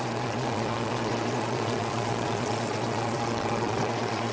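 Steady hiss and crackle of hot oil sizzling in a frying pan as pan-fried, crust-coated fish fillets are lifted out with metal tongs, over a low steady hum.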